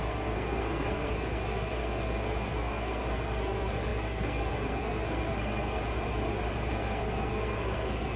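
Steady room noise: a low hum and even hiss with a faint high whine held throughout, and a few faint soft ticks about three and a half seconds in and near the end.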